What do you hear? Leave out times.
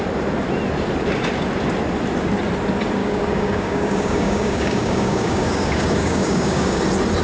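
Two articulated trams rolling past close by on street track: a steady rumble of steel wheels on rail, with a few brief, faint squeals and clicks.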